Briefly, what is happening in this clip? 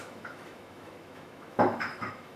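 Crockery clinking and knocking: a coffee cup handled and set down in three short bursts, each a sharp knock with a brief ring, the first the loudest.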